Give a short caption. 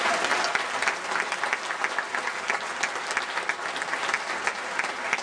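An audience applauding, many people clapping at once.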